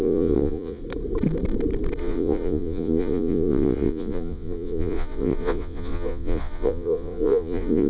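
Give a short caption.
Muffled underwater rumbling and sloshing picked up by the microphone of a Kodak Playsport Z5 waterproof camera held underwater, with many scattered small clicks and crackles.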